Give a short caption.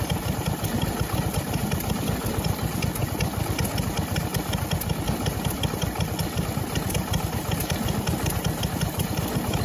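Lister D single-cylinder four-stroke stationary engine running steadily at a fast, even exhaust beat, belt-driving a water pump.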